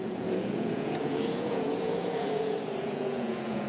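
Winged dirt-track sprint cars' V8 engines running at race speed, a loud steady engine note that rises a little in pitch and falls back again around the middle.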